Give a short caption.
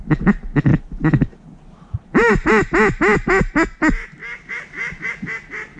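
A duck call blown in several runs of rapid quacks, imitating a hen duck to draw a circling duck in over the decoys.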